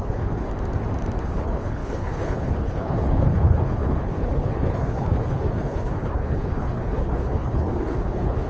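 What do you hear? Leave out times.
Wind buffeting the camera microphone in a steady low rumble, with faint ticks and hiss from a spinning reel being cranked against a hooked carp.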